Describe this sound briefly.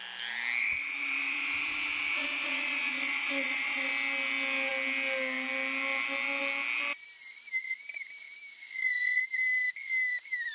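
Hand-held rotary tool with a polishing wheel running at speed, with a steady high whine.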